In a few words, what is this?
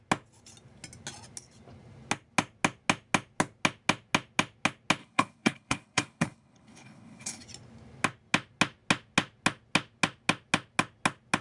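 hammer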